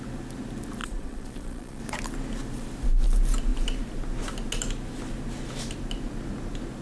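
Typing on a computer keyboard: scattered key clicks, with a low thud about two and a half seconds in, over a steady low hum.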